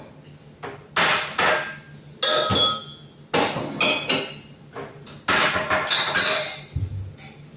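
Kitchen clatter: a run of about a dozen sharp knocks and clinks of glassware and dishes being handled and set down on a counter, with a duller thud near the end.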